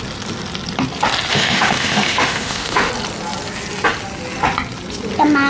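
Amur fish sizzling as it fries in oil in a pan, with a few sharp clicks and scrapes of a spatula against the pan as the pieces are turned and lifted out.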